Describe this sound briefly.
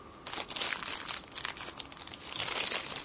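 Clear plastic sleeve crinkling in irregular rustling bursts as hands slide a small measurement microphone out of it.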